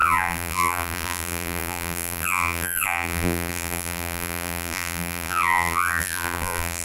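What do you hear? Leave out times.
Young puppies whimpering.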